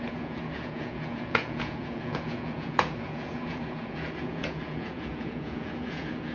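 Plastic DVD cases being handled: four sharp clicks and knocks, the loudest about one and two and a half seconds in, over a steady low hum.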